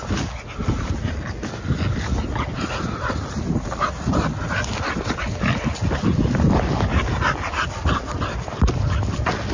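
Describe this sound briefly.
A dog making vocal sounds, excited while waiting for its ball.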